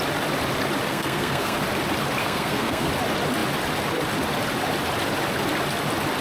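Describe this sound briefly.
Water from a karst spring rushing over mossy boulders in a mountain stream.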